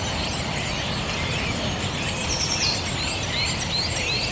Rissen, Hamburg, Deutschland - the bird in springmood
although its about zero Celsius